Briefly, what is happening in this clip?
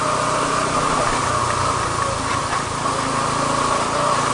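TVS Apache RTR 200's single-cylinder engine running as the motorcycle rides slowly over a rough dirt track. The engine note shifts a few times with the throttle.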